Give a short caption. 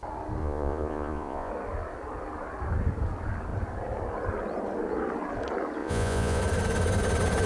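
Light helicopter in flight, its rotor beating over the steady engine noise.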